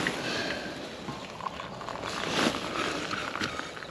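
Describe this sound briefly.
Coffee being poured from a vacuum flask into its steel cup, a steady pour.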